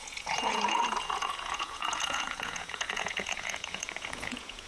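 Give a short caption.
Cola poured from a plastic bottle into tall glasses of ice, fizzing as it fills, with a few sharp clicks.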